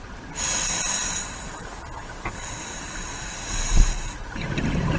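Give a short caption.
A scuba diver breathing underwater through a regulator.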